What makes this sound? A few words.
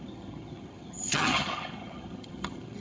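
air cannon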